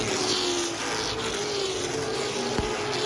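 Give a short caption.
A field of short-track stock cars racing around the oval, their engines revving up and falling back as they go through the turns.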